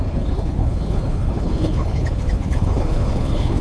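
Wind rumbling on the rider's microphone over the running engine of a BMW G 310 GS motorcycle moving through traffic. A few quick faint ticks come about two seconds in.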